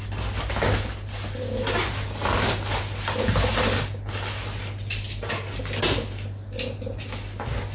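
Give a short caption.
A cardboard shipping box being opened and unpacked by hand: flaps knocking and scraping.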